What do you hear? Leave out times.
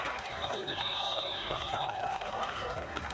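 Outdoor voices of players and onlookers on a football sideline, overlapping calls and chatter with no clear words.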